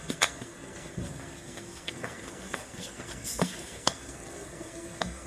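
Steel spoon stirring thick semolina and curd batter in a stainless steel bowl, with scattered clinks and taps as the spoon knocks the bowl's sides and rim, two of them louder past the middle.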